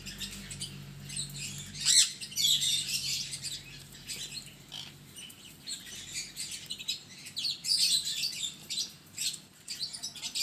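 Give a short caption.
Sun conures chirping and squawking in short, repeated high calls.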